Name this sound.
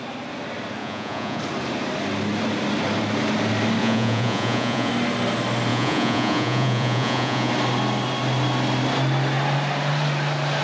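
tractor engine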